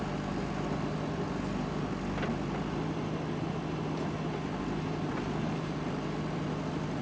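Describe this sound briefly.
JCB 3DX backhoe loader's diesel engine running steadily while the backhoe arm works.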